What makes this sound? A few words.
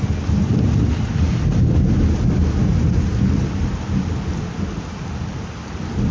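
thunder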